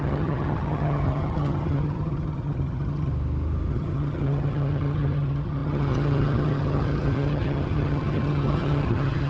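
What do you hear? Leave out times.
Yamaha FZ-S V3 motorcycle's single-cylinder engine running while riding, its pitch shifting a few times, with wind rushing over the microphone.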